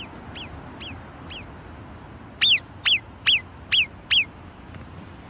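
Alpine marmot sounding its alarm call: a series of short, high whistles, about two a second. Four fainter whistles come first, then about two and a half seconds in, five much louder, ear-rending ones.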